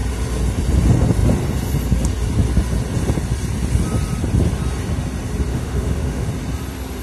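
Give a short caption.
Komatsu PC200 hydraulic excavator working, its diesel engine running steadily under load as it digs and lifts earth.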